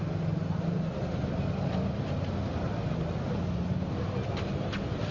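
A steady low engine drone, with a few faint clicks.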